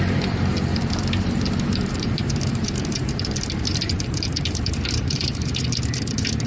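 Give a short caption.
Hot cooking oil sizzling and crackling in a wok as a skewer of beaten egg deep-fries into telur gulung, with a low steady hum underneath.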